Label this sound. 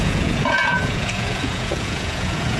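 traffic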